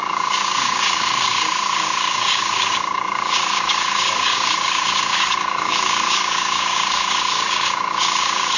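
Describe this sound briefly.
Dual-action airbrush hissing as it sprays a light mist of weathering paint in short passes.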